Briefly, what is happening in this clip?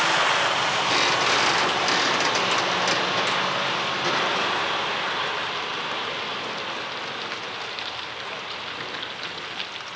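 Heavy truck's diesel engine idling, a low rumble with irregular thuds.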